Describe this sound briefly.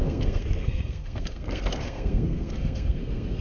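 Mountain bike descending a steep, rocky, sandy trail at speed: wind rushing over the microphone and tyre rumble, with frequent clicks and rattles as the bike bounces over rocks and ruts.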